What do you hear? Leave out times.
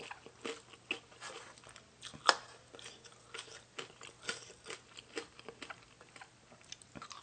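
A person chewing and crunching mouthfuls of rice noodles in curry with raw green vegetables, with irregular sharp crunches and clicks.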